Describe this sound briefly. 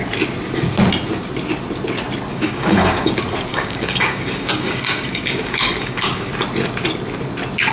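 A person chewing crisp hard-shell tacos.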